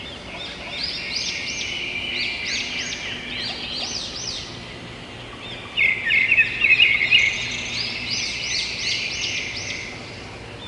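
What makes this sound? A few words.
bird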